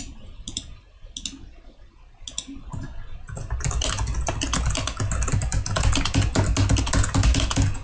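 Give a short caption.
Computer keyboard typing: scattered keystrokes.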